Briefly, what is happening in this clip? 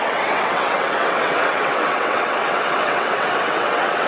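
MAPP gas hand torch burning with a steady hissing flame while it heats an aluminum tube joint for brazing.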